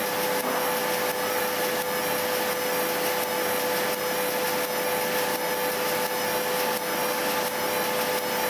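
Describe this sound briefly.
30 W fiber laser marking machine deep-engraving copper: a steady hiss with a constant hum underneath.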